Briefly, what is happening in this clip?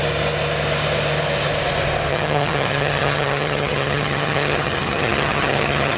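Bobcat S250 skid steer's turbocharged diesel engine running steadily while the machine drives about.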